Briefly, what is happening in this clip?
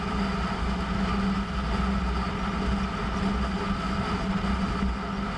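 Yamaha YZF-R1 inline-four engine with a Yoshimura titanium exhaust, running at a steady cruising speed with no revving up or down, mixed with wind rush over the bike-mounted camera.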